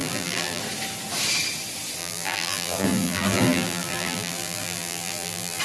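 Billet forging line running: the forging press cycles roughly every three and a half seconds with a heavy low rumble, and short bursts of hissing air come between its strokes.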